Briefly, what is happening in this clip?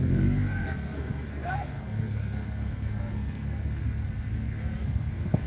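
Distant shouts and calls of youth football players across the pitch, over a low, fluctuating rumble of wind on the phone's microphone.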